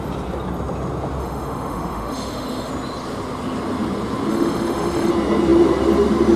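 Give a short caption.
A train approaching and running past a railway level crossing.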